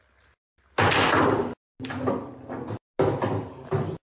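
A sudden loud bang about a second in, with a short ringing tail.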